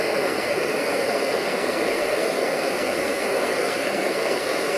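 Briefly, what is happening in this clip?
River water rushing over rapids and a small waterfall.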